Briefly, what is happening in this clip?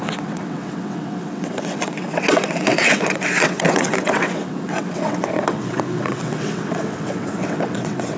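A toy's cardboard box with a clear plastic window being pulled and torn open by hand: irregular crinkling, tearing and sharp snapping clicks in bursts.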